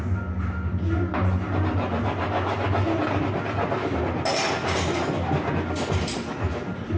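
Crayon scribbling back and forth on a large poster board, a continuous dry scratching with a louder burst of strokes a little past halfway.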